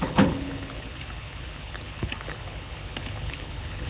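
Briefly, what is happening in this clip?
Sparse, quiet clicks and light knocks as cassava roots are handled and piled onto the metal pan of a dial spring scale.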